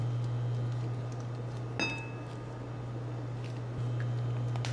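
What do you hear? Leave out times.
A non-stick frying pan on an induction hob, heard under a steady low hum.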